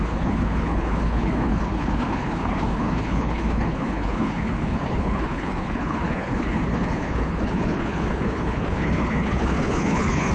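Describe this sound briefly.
Steady city road traffic: cars and vans passing, the noise swelling as each goes by.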